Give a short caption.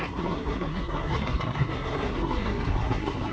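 Outboard motor of a small open fishing boat running steadily at low speed, a continuous low hum with the wash of the sea around it.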